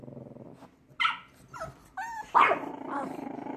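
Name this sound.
dog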